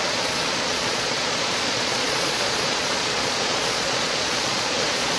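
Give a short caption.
The Yukankoski (White Bridges) waterfall, a tall cascade pouring over stepped rock ledges, with a steady, unbroken rush of falling water.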